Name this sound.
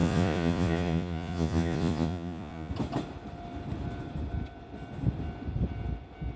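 train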